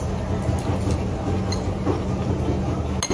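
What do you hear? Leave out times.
Chopsticks and tableware clicking and clinking against a plate now and then, over a steady low hum.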